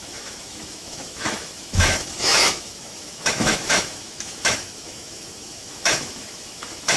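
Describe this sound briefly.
Steady hiss with about twenty short clicks and taps scattered unevenly, from a metal energy-drink can being handled and sipped from.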